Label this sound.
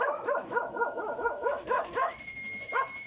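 dog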